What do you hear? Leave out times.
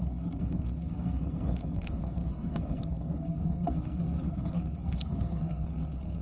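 Bicycle tyres rolling over a gravel trail, heard through a handlebar-mounted camera as a steady low rumble. Sharp clicks and knocks come from bumps several times.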